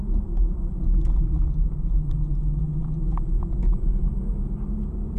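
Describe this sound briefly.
Engine and tyre-on-road noise inside a moving car's cabin: a steady low rumble with the engine note drifting up and down as the car drives.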